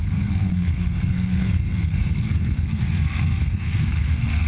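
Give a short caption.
A Citroën DS3 R1 rally car's engine heard onboard, revving up and dropping back again and again as it is driven hard through the gears and corners, over a steady rush of tyres on loose dirt.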